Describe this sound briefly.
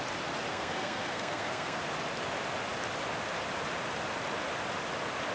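Steady outdoor rushing hiss, even and unchanging, with a few faint high ticks scattered through it.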